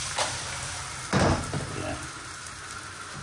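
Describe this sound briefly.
Non-stick frying pan knocking and rattling on the gas hob's pan support as it is shaken and tilted, with an egg and eggplant omelette sizzling in oil.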